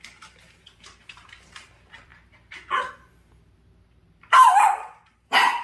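Long-haired dachshund barking: one short bark about three seconds in, then two loud barks near the end.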